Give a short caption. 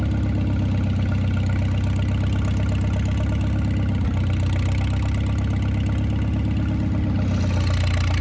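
McCormick-Deering Super M tractor's four-cylinder gasoline engine running steadily at close range.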